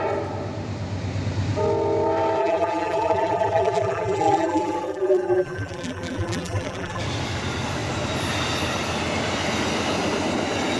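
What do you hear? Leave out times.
Amtrak Silver Star passenger train passing at speed.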